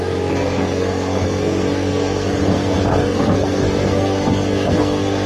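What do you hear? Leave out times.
Small motorcycle engine heard from the rider's seat while riding.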